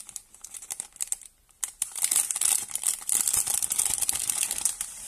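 Clear plastic stamp sheets crinkling and crackling as they are handled and flexed, with a brief lull a little after a second in.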